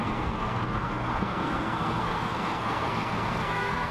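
Steady engine and road noise heard from inside the cabin of a 2016 Ford Focus RS cruising on a highway, with no clear revving.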